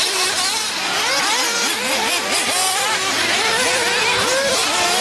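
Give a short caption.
Several 1/8-scale nitro RC buggies' small two-stroke glow engines revving at once, high-pitched, their pitch rising and falling as they accelerate and back off, the engines overlapping without a break.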